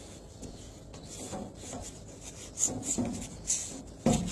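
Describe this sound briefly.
A person shadow boxing: irregular scuffs and thumps of feet moving and stepping on the deck.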